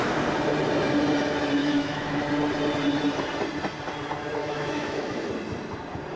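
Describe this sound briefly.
Diesel-hauled passenger train passing, wheels clattering over the rails as its stainless-steel carriages roll by.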